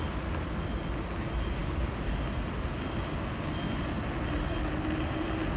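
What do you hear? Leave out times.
Steady low rumble of road noise and engine from a moving vehicle.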